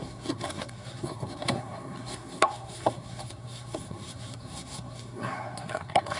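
Boar's hair detail brush scrubbing degreaser into the oily engine and frame of a lawn tractor: irregular brushing strokes and light taps, with a sharper knock or two about two and a half seconds in, over a faint low steady hum.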